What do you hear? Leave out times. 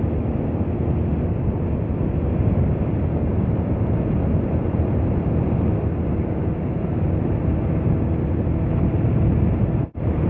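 Bajaj Pulsar RS200's single-cylinder engine running on the move through an open exhaust, its muffler and dB killer removed.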